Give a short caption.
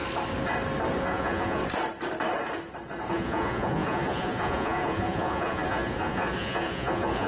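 Metal-cutting machine running in a factory, with a steady mechanical hum and repeated metallic clanks and knocks as metal stock is worked at it.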